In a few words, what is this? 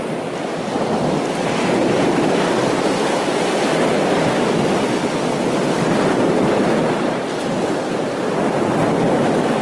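sea waves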